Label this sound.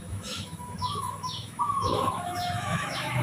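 bird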